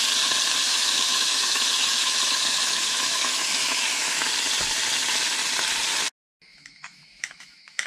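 Snapping-turtle tenderloins sizzling in oil in a nonstick frying pan, a steady hiss that cuts off abruptly about two-thirds through. Then faint clicks of a fork and knife on a plate.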